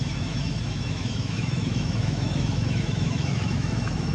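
A steady low engine rumble from a motor vehicle running nearby, growing a little louder toward the end, with faint steady high tones over it.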